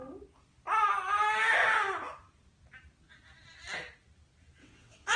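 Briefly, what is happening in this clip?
Newborn baby crying: three loud, high-pitched wails with short pauses between them.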